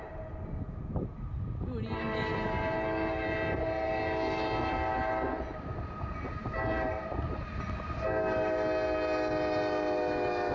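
CSX freight locomotive air horn sounding the grade-crossing pattern. One blast ends about a second in, then comes a long blast, a short one and another long one, over the low rumble of the approaching train.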